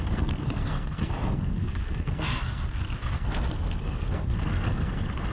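Mountain bike tyres rolling fast over loose rocks and gravel, with wind buffeting the camera microphone: a loud, continuous rumble with irregular jolts.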